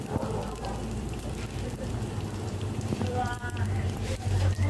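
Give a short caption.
Banana blossom fritter batter sizzling in hot oil in a pan.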